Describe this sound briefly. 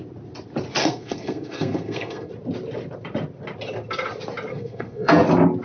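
Irregular knocks and clunks as a VW air-cooled engine is pushed and levered onto the transaxle, the flywheel seating in a freshly ground bell housing.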